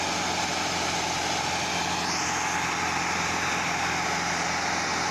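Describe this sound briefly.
Massey Ferguson 385 and 375 tractors' diesel engines running steadily at high revs under heavy load, pulling against each other in a tug-of-war.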